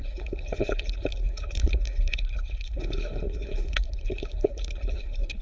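Underwater water sound: a steady deep rumble with scattered bubbling pops and gurgles.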